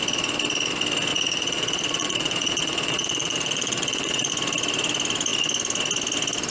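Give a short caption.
An 11/32 in four-flute end mill cutting a slot in a metal part on a milling machine, taking a pass 20 thousandths deep: a steady, high-pitched cutting whine with a rough, buzzing edge.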